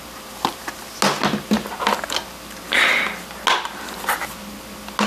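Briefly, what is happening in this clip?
Plastic Blu-ray keep cases being handled on a wooden table: a few sharp clicks and taps as cases are set down and picked up, a short rustle, and a loud click as a case is snapped open.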